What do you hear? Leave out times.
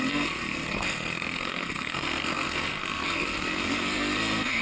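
Yamaha YZ250F four-stroke single-cylinder dirt bike engine running on and off the throttle, its pitch rising and falling as it revs up and drops back. Scattered knocks and rattles from the bike over rough ground.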